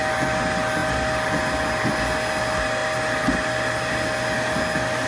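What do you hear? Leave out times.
Vacuum cleaner running steadily with a hose attachment sucking dust from a refrigerator's clogged condenser vent grille, with a couple of light taps along the way.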